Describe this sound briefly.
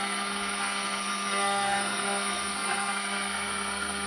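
4-axis CNC wood router running, its spindle whining steadily while an end mill cuts into a square wooden blank, with a few short louder swells as the bit bites.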